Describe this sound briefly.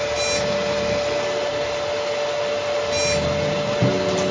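Tronxy XY2 Pro 3D printer running its auto bed-leveling routine: a steady hum from its fans and stepper motors.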